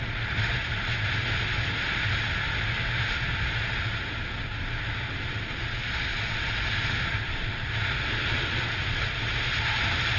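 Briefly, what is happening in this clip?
Snowboard sliding and carving over packed snow at speed, with wind rushing over the camera microphone.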